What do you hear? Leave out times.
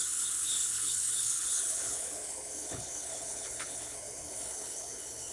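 Dental handpieces finishing and polishing fresh composite fillings after the bite check.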